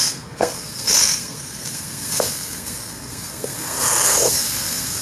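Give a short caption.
Raid ant-and-spider aerosol can spraying in bursts.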